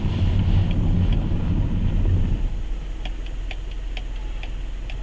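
Tractor engine heard from inside the towed van, a low rumble that drops to a quieter idle about halfway through. A light rapid ticking, about four ticks a second, runs through the second half.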